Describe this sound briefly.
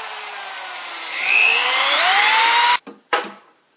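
Electric drill with a 3/8-inch bit boring into the particleboard top of a bookshelf. The motor whine rises to speed, slowly falls in pitch.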